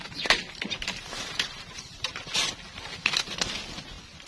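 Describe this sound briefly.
Irregular crackling and rustling of dry stems and leaves, with a scatter of sharp snaps.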